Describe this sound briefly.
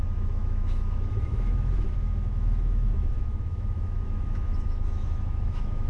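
Intercity coach driving on a wet highway, heard from the driver's cab: a steady low engine and road rumble.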